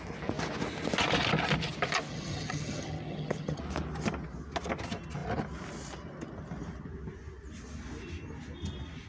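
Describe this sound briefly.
Scattered clicks, knocks and rattles of hand tools and car interior parts being handled.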